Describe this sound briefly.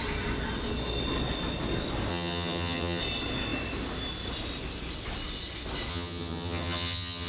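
Double-stack intermodal freight train rolling past: a steady low rumble from the cars under several high, thin wheel squeals that shift in pitch as the cars go by.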